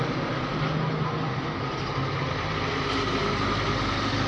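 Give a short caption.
Heavy tipper trucks driving past, their diesel engines running steadily over tyre and road noise.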